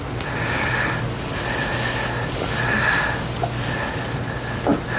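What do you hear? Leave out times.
Close nasal breathing.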